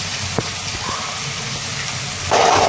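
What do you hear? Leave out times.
Eggs being cracked into a hot pan of fried onion masala.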